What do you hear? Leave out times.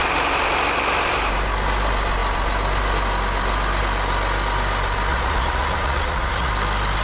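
Heavy diesel engine running steadily.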